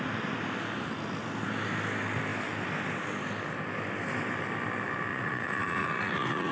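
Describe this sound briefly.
Steady rumbling running noise of a moving passenger train, heard from on board.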